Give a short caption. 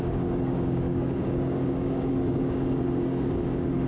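Sea-Doo personal watercraft engine running steadily at cruising speed, with a constant rush of wind and water.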